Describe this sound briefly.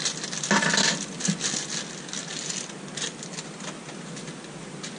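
Plastic packaging crinkling and rustling as small plumbing parts are unwrapped and handled, with a few knocks.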